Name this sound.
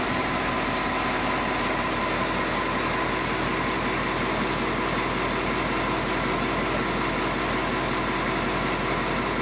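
diesel engine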